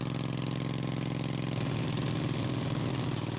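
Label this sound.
tractor engine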